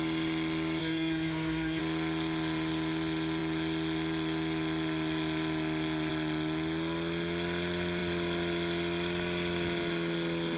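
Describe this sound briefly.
Portable fire pump engine running steadily at high revs while pumping water out to the hose lines.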